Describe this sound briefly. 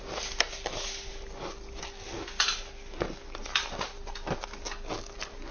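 Shaved ice coated in matcha powder being bitten and chewed close to a lapel microphone: a steady run of sharp, crisp crunches.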